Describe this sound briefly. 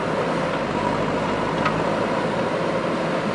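JCB 3DX backhoe loader's diesel engine running steadily as a continuous drone while the backhoe digs, with a few short, sharp knocks scattered through it.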